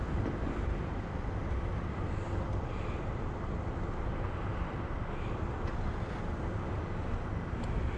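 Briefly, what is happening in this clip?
Wind rushing over a bicycle-mounted camera microphone while riding.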